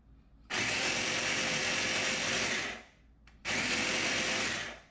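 Electric mini chopper running in two pulses, about two seconds and then just over a second, blending cooked sweet potato with milk.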